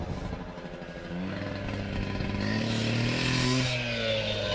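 Small two-stroke engine, most likely a gas cut-off saw used for cutting pavers, revving up about one and a half seconds in, holding high for a couple of seconds, then dropping back toward idle. A short knock sounds at the very start.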